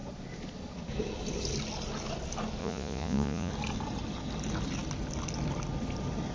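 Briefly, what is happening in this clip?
Water poured from an aluminium pot into an earthenware clay pot, a steady splashing pour that froths up in the pot.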